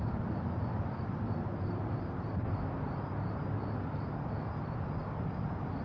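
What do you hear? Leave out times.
Distant Norfolk Southern freight train passing.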